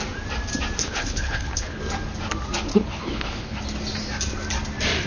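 Small shaggy terrier-type dog whining: a series of thin, high-pitched whines, each short and steady.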